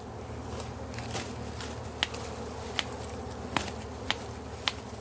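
Swarm of red dwarf honeybees (ong ruồi) buzzing steadily around their exposed comb, a large colony disturbed as the comb is cut. About six sharp clicks from pruning shears at the branch are heard over the hum.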